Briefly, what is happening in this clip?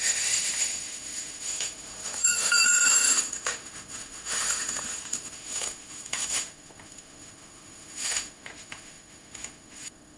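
Handling of a miniature steel grill and a small paper charcoal bag.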